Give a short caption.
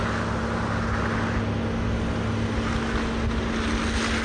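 Jeep driving slowly toward the microphone and into a trail puddle.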